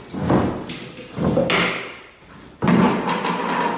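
Red plastic lid being worked off a tub of DAP 33 window glazing compound: three sudden plastic knocks and pops about a second apart, the last the loudest.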